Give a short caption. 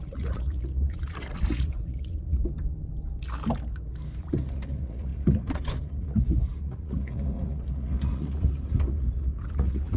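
Small boat's engine running low and steady, with irregular knocks, clatter and water splashing as shell octopus traps are hauled up and handled.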